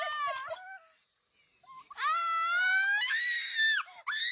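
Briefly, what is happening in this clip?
A boy screaming and wailing in fright at a turkey.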